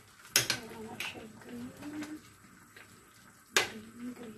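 Metal spoon clinking against a stainless steel soup pot as vegetable soup is stirred: a few sharp clinks with a short ring, the loudest near the end. A faint low hum-like tone sounds between them.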